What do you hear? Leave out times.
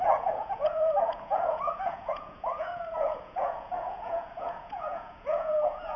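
A pack of rabbit hounds baying and yelping in a fast, dense string of overlapping barks as they run a rabbit on the scent.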